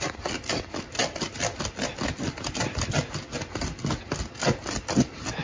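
Utility knife blade slicing through thick layered carpet and its woven backing in quick, short scratchy strokes, several a second.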